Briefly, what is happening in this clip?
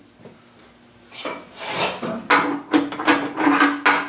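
Metal knocks, clanks and scraping from a steel hydraulic cylinder rod and its gland being handled in a press.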